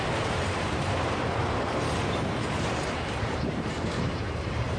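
Freight train's autorack cars rolling past: a steady rumble of steel wheels on the rails.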